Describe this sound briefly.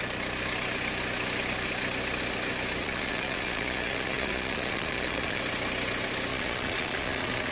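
Vehicle engine idling steadily, with an even low pulsing hum.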